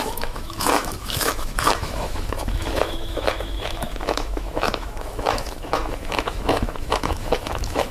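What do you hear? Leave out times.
Close-miked biting, crunching and chewing of crisp fried pakoda fritters: many short crunches and small clicks throughout.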